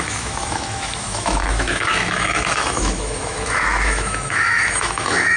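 Crows cawing repeatedly, short harsh calls spaced under a second apart, over the faint sizzle of herbal oil bubbling in a pan as it is stirred with a ladle.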